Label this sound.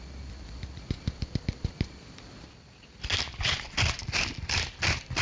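pepper mill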